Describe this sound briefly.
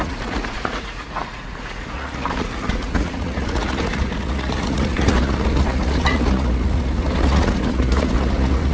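Giant Trance mountain bike ridden down a dirt singletrack: wind rushing over the camera microphone with tyre rumble on dirt and frequent clicks and rattles from the bike over bumps.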